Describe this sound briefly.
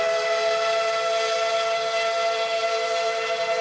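Steam whistle of Tweetsie Railroad's narrow-gauge 4-6-0 locomotive No. 12, one long loud blast sounding a chord of several tones.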